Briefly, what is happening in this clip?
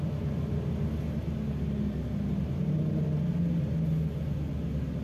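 LiAZ-5293 low-floor city bus running under way, its engine and drivetrain heard from inside the passenger cabin as a steady drone.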